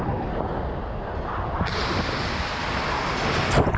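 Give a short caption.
Water rushing and a rider sliding down a plastic water-slide tube.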